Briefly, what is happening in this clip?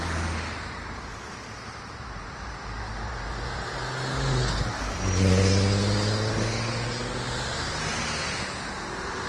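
A line of cars driving past one after another, each engine and exhaust swelling and fading as it passes.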